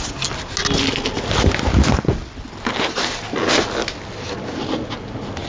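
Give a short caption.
Bubble-wrap plastic packaging crinkling and crackling as it is handled and pulled off a parcel.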